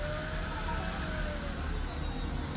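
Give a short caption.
Handheld electric drill running steadily, spinning a small wheel on a rod held in its chuck, with a slightly wavering motor whine.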